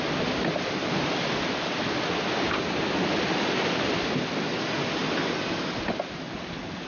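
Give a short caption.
Steady rush of wind and breaking sea around a small sailboat surfing downwind at about 7 knots in a freshening wind, with wind buffeting the microphone. A few faint knocks come through the rush.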